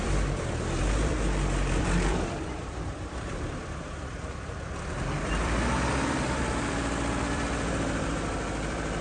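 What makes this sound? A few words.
diesel engine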